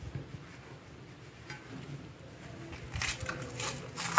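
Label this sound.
dough kneading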